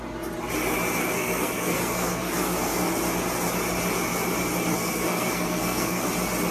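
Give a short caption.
Motorized patient table of a nuclear-medicine gamma camera raising the patient.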